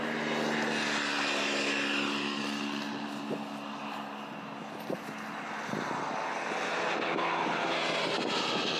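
A steady engine drone swells and fades twice. Several sharp clicks and knocks come in the second half.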